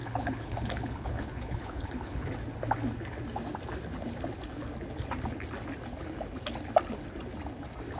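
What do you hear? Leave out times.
Water spilling over the stepped ledges of an outdoor water-stair fountain.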